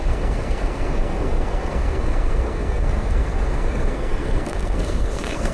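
Wind buffeting the microphone outdoors, a steady low rumble with no pitched sound in it. A brief sharp sound with a quick falling pitch comes near the end.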